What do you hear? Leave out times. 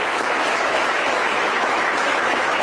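A roomful of guests applauding, a dense and steady clapping.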